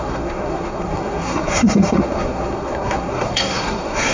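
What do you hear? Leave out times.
A person chewing a mouthful of soft cake and apple pie: faint, scattered wet mouth clicks.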